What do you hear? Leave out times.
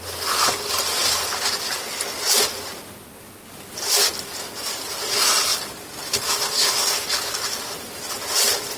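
Monitor lizard working a whole large mouse in its jaws: dry rustling of wood-chip substrate as it shakes and repositions the prey, broken by three sharp crunching snaps of its bite.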